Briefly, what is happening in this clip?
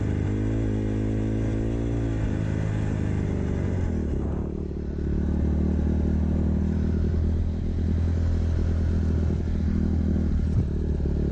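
Dirt bike engine running while riding.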